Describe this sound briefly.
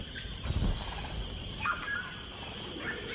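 Rainforest ambience: a steady drone of insects.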